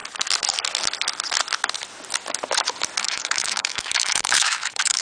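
Hands opening the plastic packaging of a new Mintia mint case: a run of sharp plastic crinkles and clicks, busiest in the second half.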